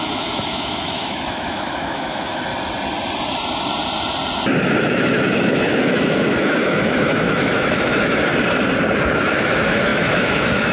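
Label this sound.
gas burner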